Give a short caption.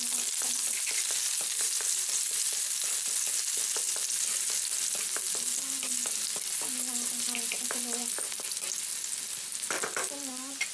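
Minced garlic and chopped onions sizzling and crackling in hot oil in a metal pan, with frequent small oil pops.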